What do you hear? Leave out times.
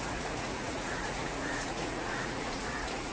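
Steady, even hiss like falling rain.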